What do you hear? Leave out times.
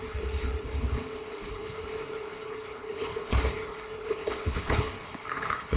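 Keys being typed on a computer keyboard: a few separate sharp clicks, spaced irregularly.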